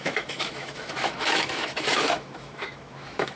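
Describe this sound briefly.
Cardboard miniatures box being opened and handled, with a plastic parts tray slid out.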